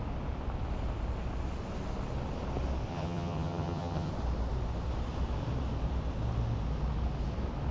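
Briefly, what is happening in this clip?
Steady street noise on a wet day: a constant hiss of rain and wet road under the low rumble of passing vehicles, with engine hums coming and going.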